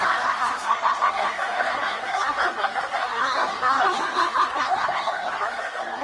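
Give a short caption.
Laugh track of laughter, added in editing.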